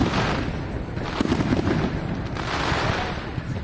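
Fireworks display: aerial shells bursting, with a steady rumble of booms and crackling. A short pitched sound rises and falls right at the start.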